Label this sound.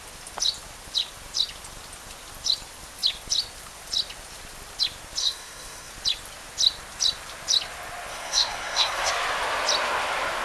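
sparrow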